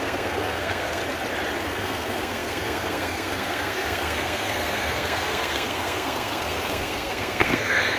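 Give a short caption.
Steady rush of running water, like a mountain stream flowing.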